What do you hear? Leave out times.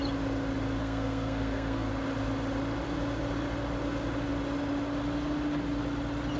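Caterpillar excavator's diesel engine running steadily under hydraulic load, its pitch dipping and recovering slightly as the arm works.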